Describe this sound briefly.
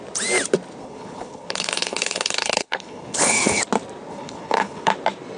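Cordless drill run in three short bursts into the corner of a small wooden frame.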